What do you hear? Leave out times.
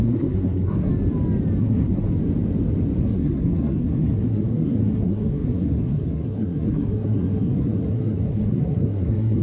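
Jet airliner heard from inside the passenger cabin during its takeoff roll: a steady, loud low roar of the engines and the rolling on the runway.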